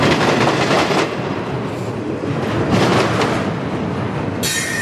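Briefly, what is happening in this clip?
Norfolk Southern double-stack intermodal freight train rolling past.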